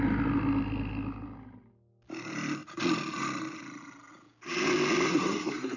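Brown bears roaring as they spar, three loud roars in a row, each starting and cutting off abruptly, the first the longest.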